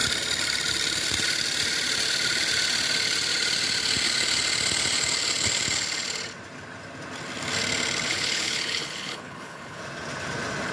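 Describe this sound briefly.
Flat steel scraper cutting the inside of a wooden tray spinning on a lathe, a steady dense scraping of wood. The scraping breaks off briefly several times.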